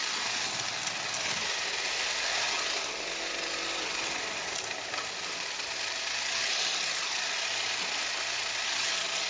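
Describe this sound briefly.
Shark vacuum running over carpet: a steady, loud rush of air from the motor, with frequent ticks and rattles of confetti and grit being sucked up through the nozzle.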